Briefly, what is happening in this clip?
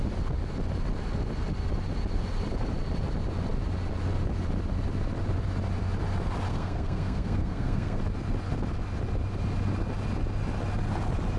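Motorcycle riding at a steady cruising speed: a steady low engine drone under heavy wind noise buffeting the microphone.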